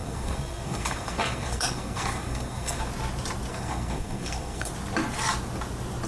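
Irregular small clicks and rattles of metal alligator clips being handled and clipped onto a small loudspeaker's terminals, over a low steady hum.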